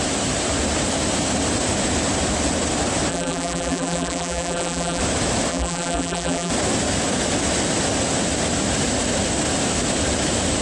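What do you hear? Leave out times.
Steady rushing of Helmcken Falls, a tall waterfall, its water pouring down without let-up.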